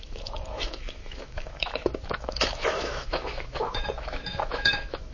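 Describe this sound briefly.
Close-miked eating of sauce-coated fried food skewers: continuous biting, chewing and wet mouth sounds, with a few louder bites standing out.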